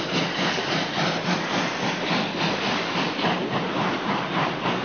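Steam locomotive, the former Deutsche Reichsbahn class 52 now TCDD 56 548, hauling a freight train. It beats in a steady rhythm of about three beats a second over a hiss of steam.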